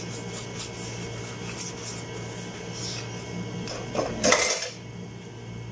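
Plastic sterilizer parts and dishes being scrubbed and handled at a kitchen sink, with light clinks and knocks throughout. A louder, short clatter of dishes comes about four seconds in.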